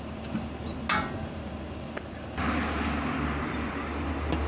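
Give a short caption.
A metal spoon working in a metal cooking pot.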